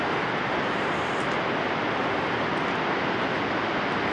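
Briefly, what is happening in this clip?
Steady rushing of the Yellowstone River's white water in the canyon, an even noise that holds at one level throughout.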